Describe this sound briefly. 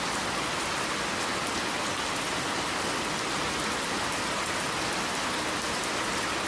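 Steady rain falling on a car's roof and windows, heard from inside the cabin.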